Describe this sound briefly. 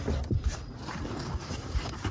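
Handling noise: a few light knocks and clicks.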